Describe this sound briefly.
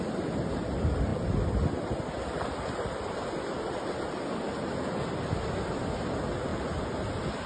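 Ocean surf breaking and washing up a sandy beach in a steady rush, with wind gusting on the microphone now and then.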